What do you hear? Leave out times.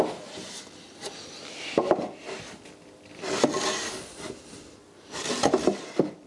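One-handed trigger bar clamps being squeezed tight onto 2x4 timber, clicking in about four short bursts. Light knocks and rubbing of wood come from the pieces being shifted into line.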